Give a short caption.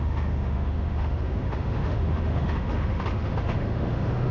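Can-Am side-by-side UTV engine running as it drives along a dirt trail, its note rising and falling as the speed changes.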